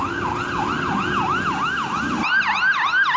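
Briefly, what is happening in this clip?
Fire apparatus pulling out on a call: engine rumble.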